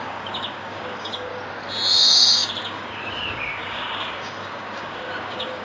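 Small songbirds calling: short, high chirps and twitters scattered through, over a steady background hiss. About two seconds in, a louder harsh buzz lasts under a second.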